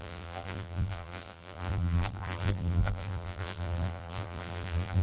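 Branches cracking and snapping as a fallen tree trunk's limbs are worked by gloved hands, with many sharp cracks over low thumps.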